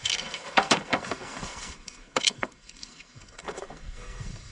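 Gear being handled: a handful of sharp clicks and clattering knocks spread over a few seconds, as the electric boat pump and its battery leads are picked up and readied.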